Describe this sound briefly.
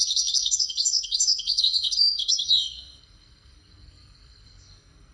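European goldfinch singing.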